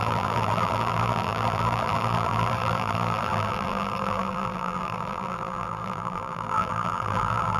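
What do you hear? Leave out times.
Vehicle engine running steadily while driving.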